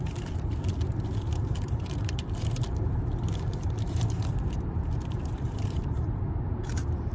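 Steady low rumble inside a moving car, with dense crackling and crunching close to the microphone from a plastic biscuit packet being handled and biscuits being eaten. The crackling thins out and stops near the end.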